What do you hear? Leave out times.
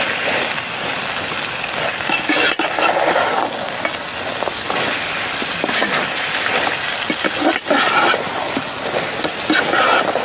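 Chicken curry sizzling and bubbling in a metal pot over a wood fire.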